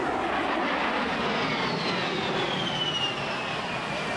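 A-10 Thunderbolt II's two TF34 turbofan engines flying past: a steady jet roar with a high whistle that falls in pitch as the aircraft goes by. This whistle is the A-10's unmistakable signature sound.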